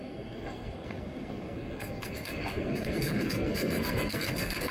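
Stainless-steel long-handled sand scoop digging into dry beach sand, then shaken to sift it: sand grating and hissing through the perforated metal basket. A run of quick scraping, rattling strokes starts about one and a half seconds in and grows louder.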